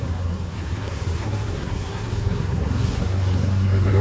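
Engine of an open-sided buggy running steadily as it drives, with a low hum and wind and road noise in the open cab, growing a little louder in the second half.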